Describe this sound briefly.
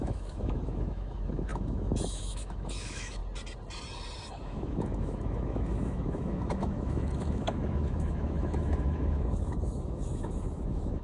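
Toyota Land Cruiser 78 series Troopy driving on a dirt and gravel track, heard from inside the cabin: a steady low engine drone and tyre rumble.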